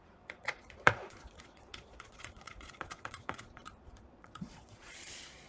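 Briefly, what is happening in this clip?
Small screwdriver driving tiny screws into a laptop's metal bottom cover: repeated bursts of scraping and ticking as the screws turn, with several sharp clicks of metal on metal.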